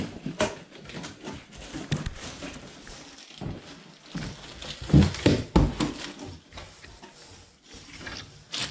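Cardboard of a bicycle shipping box and the plastic-wrapped parts inside being handled: irregular rustling, scraping and light knocks, with a couple of louder thumps about five seconds in.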